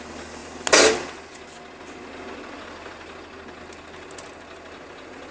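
Bobcat 5-ton excavator working as a timber harvester, its engine running steadily. About half a second in comes a single short, loud, sharp burst that fades quickly, as the harvester head cuts through and fells the tree it is gripping.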